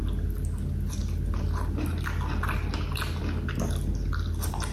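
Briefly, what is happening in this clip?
Close-miked mouth sounds of chewing spicy rice with baby squid: steady chewing with many small wet clicks and snaps.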